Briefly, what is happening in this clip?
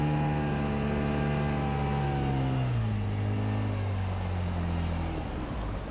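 Suzuki outboard motor running steadily at speed while towing an inflatable ride.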